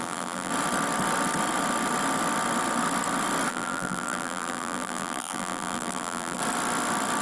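Steady background hiss and faint hum of a desk recording setup, with a single sharp click about five and a half seconds in.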